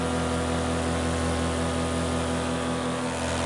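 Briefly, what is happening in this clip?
Paramotor trike's engine and propeller running steadily under power during the takeoff run and climb-out.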